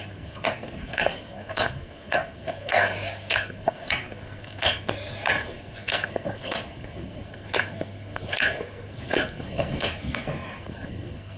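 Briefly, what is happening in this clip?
A baby's lips and tongue smacking on a lemon slice.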